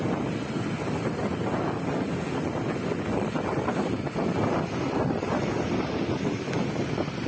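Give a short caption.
Wind buffeting the microphone of a moving motor scooter: an uneven rush that swells and dips, with the scooter's running and street traffic underneath.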